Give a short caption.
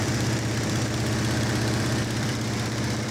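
Antonov An-2 biplane's nine-cylinder radial engine and propeller running steadily in flight, heard from inside the cockpit as a constant low drone.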